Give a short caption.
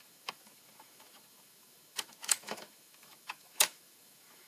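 Sparse small clicks and taps of a screwdriver and fingers working on the HP G72 laptop's Wi-Fi card as it is taken out of its slot.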